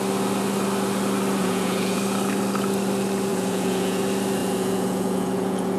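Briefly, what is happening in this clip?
Ginger ale poured steadily from a can into a glass, a continuous fizzing hiss, over a constant low electrical hum.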